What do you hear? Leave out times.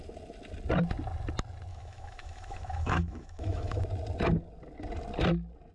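Muffled underwater recording of a steady mechanical engine drone.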